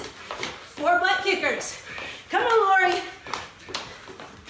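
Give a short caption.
A woman's voice calling out in short bursts, with thuds and slaps of feet landing on a hard floor between them during jumping workout moves.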